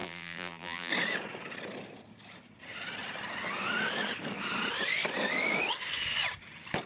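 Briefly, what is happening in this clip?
Losi LMT RC monster truck's electric drive motor, running on a 3S LiPo battery, whining up in pitch in repeated bursts as the throttle is punched. The whine comes over the scrabbling noise of the tyres on loose dirt.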